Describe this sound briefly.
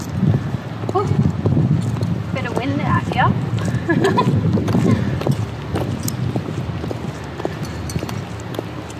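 Footsteps of 6-inch high heel mules on concrete: the heels click with each step.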